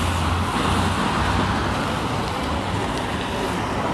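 Steady road traffic noise with a low engine hum.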